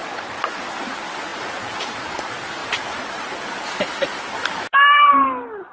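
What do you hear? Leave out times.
A steady hiss with a few sharp clicks.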